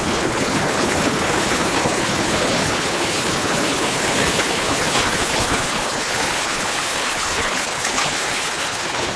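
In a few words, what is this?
rushing noise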